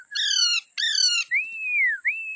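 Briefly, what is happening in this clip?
Rose-ringed parakeets calling in bursts: pairs of sharp, piercing high notes, strings of short rising-and-falling whistles, and long falling whistled glides, with short pauses between bursts. A faint steady high whine lies underneath.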